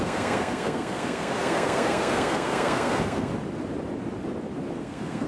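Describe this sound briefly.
Floodwater rushing through a dam's spillway as whitewater, a loud, steady rush of water.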